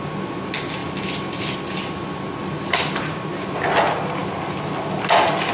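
A cat batting at a plastic ball-track toy: a few light clicks about a second in, then louder knocks and rattles of the plastic ring and ball near three and five seconds.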